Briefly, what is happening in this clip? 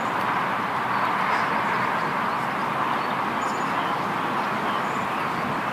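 Steady outdoor background hiss, with faint high bird chirps now and then.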